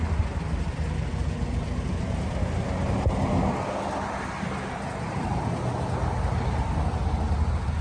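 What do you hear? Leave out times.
Air-cooled Volkswagen bus engine idling steadily, a low pulsing rumble.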